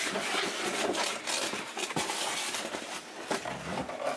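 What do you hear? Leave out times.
Packaging being handled.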